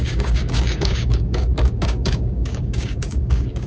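Fan paintbrush bristles brushing acrylic paint onto paper in quick, repeated short strokes to make grass: a faint scratchy brushing, about three or four strokes a second.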